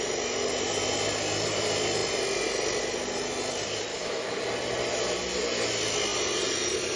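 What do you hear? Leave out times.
Harbor Freight Hercules 15-amp cut-off saw, its abrasive wheel grinding steadily through thick steel angle iron under load.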